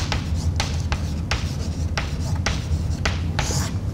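Chalk writing on a blackboard: a faint, irregular string of short taps and scratches, about three a second, as words are chalked up.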